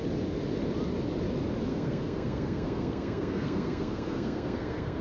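Steady wash of breaking ocean surf mixed with wind buffeting the microphone, heaviest in the low rumble.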